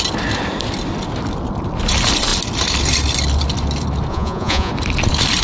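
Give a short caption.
Metal chain fish stringer clinking and its snap clips clicking as a yellow perch is clipped on.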